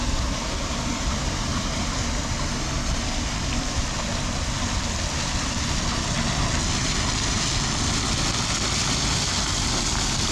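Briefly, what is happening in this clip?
A car passing on the wet road.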